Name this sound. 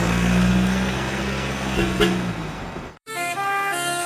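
air horn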